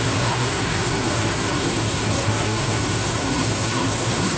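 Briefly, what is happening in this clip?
Loud, steady running of a crew boat's main diesel engines, heard from inside the engine room while the boat is underway, with a constant low hum under a dense mechanical noise.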